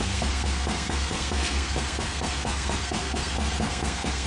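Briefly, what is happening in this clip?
Faber-Castell Polychromos coloured pencil laying down short, quick hair strokes on hot-press watercolour paper.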